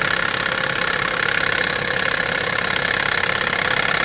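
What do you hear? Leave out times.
Sunnytech tabletop Stirling engine model running steadily, its flywheel and piston linkage giving a continuous, even mechanical running sound.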